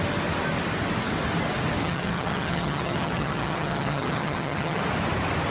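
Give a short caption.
Steady rushing noise of wind and distant ocean surf, even and unbroken throughout.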